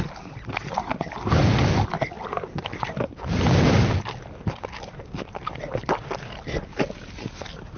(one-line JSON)
{"title": "Yville-sur-Seine, France - Cow eating", "date": "2016-09-17 17:30:00", "description": "A cow is eating apples we give. Gradually this cow is becoming completely crazy, as it likes apples VERY much. When we went back to the travel along the Seine river, this poor cow was crying loudly !", "latitude": "49.40", "longitude": "0.87", "altitude": "9", "timezone": "Europe/Paris"}